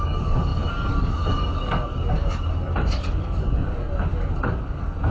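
Cable-hauled incline railway car climbing its track: a steady low rumble with irregular sharp clacks and a faint steady whine.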